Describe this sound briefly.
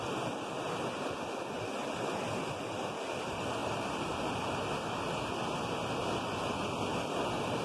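Muddy floodwater rushing and churning white over rocks, swollen after heavy rain. It makes a steady, unbroken rushing noise.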